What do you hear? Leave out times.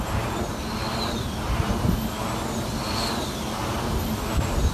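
Vestas V90 wind turbine's rotor blades swishing as they turn.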